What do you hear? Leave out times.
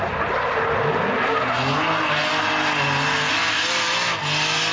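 2JZ-swapped Nissan Silvia S15 drift car sliding sideways, its engine revving up and down repeatedly over the steady hiss and squeal of spinning rear tyres.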